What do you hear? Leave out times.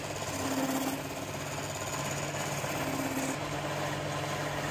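Wood lathe running while a hand-held steel turning chisel cuts and scrapes the spinning wood, a steady rasping over the lathe's hum.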